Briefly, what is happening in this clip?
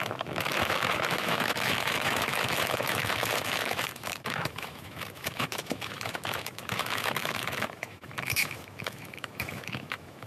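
Gift-wrapping paper crinkling and rustling in irregular bursts as it is folded and handled, with a few short sharp rips of sticky tape.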